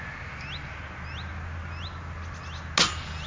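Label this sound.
rifle shot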